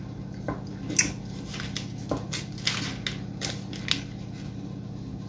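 A person chewing a mouthful of kulich (Russian Easter sweet bread) close to the microphone: soft wet mouth clicks and smacks, about eight spread irregularly over a few seconds. Under them is a faint steady low hum.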